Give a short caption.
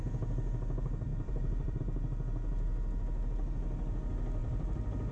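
Helicopter engine and rotor heard from inside the cabin in flight: a steady low rumble with several high, unchanging whine tones over it.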